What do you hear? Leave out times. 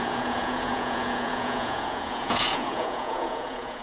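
Vehicle engine and road noise running steadily.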